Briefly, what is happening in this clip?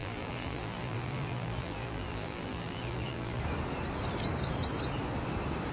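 Warblers singing.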